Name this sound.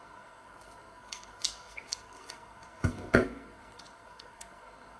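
plastic packaging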